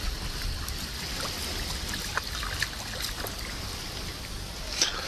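Wind rumbling on the microphone, with a few light clicks from a spinning reel being handled.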